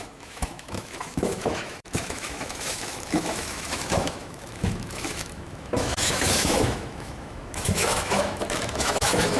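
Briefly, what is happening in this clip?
Polystyrene foam packing squeaking, crackling and scraping as the foam shell is pulled apart and lifted off, with irregular knocks as the pieces and the boxed machine are set down on a metal table.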